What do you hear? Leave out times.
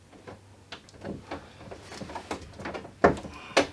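Scattered knocks, taps and clicks of a network data cable plug being fumbled into the data socket on the back of a wall-mounted TV by feel.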